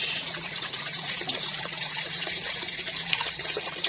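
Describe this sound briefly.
Koi splashing and sucking at the pond surface as they crowd in to feed on pellets: a steady wash of churning water.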